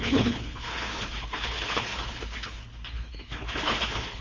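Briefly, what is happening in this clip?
Trash being rummaged through by hand: plastic packaging and cardboard boxes rustling and crackling in irregular bursts, over a steady low hum.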